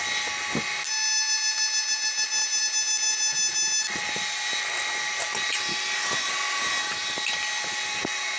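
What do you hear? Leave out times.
AC TIG welding arc on aluminium.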